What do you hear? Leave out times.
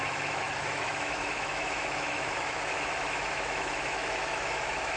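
IMT 542 tractor's diesel engine running steadily at about 1800 rpm under ploughing load in first gear, heard from inside the cab.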